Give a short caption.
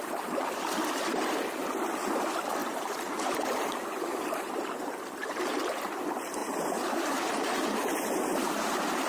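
Gentle ocean waves washing and lapping on the shore.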